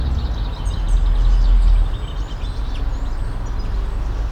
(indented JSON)
{
  "title": "all the mornings of the ... - apr 7 2013 sun",
  "date": "2013-04-07 09:17:00",
  "latitude": "46.56",
  "longitude": "15.65",
  "altitude": "285",
  "timezone": "Europe/Ljubljana"
}